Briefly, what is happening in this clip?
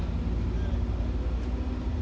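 Preserved Ailsa double-decker bus's engine and drivetrain heard from inside the saloon as the bus pulls away and accelerates.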